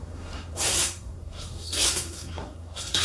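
Crispy deep-fried pork skin crunching as it is broken and chewed close to the microphone, in three short bursts about a second apart.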